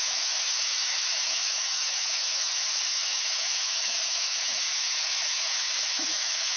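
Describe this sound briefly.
Marinated beef strips sizzling steadily in hot oil in a frying pan as they are added with tongs, with a few light knocks of the tongs.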